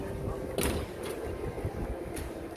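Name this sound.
percussion strokes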